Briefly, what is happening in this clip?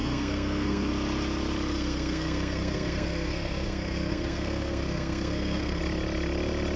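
ATV engine running steadily under way, its pitch wavering up and down with the throttle.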